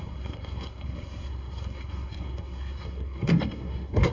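Steady low hum of an idling car engine, with two loud thumps near the end.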